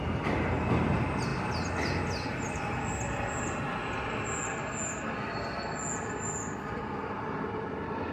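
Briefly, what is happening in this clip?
New York City subway train running along the track.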